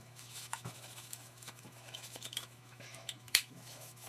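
Scrubbing the inside of an AR-15 upper receiver with a cleaning wipe: short scratchy rubbing strokes, with one sharp click of metal knocking about three and a half seconds in.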